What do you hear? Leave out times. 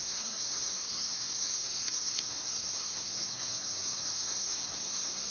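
Antique Jost hot-air Stirling fan running fast and near silently with a faint low hum, under a steady high-pitched chirring that is the loudest sound.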